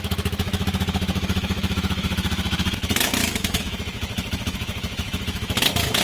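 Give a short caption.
Bajaj Dominar 400's single-cylinder engine started and idling loudly through a bare short header pipe, with the catalytic converter and silencer removed.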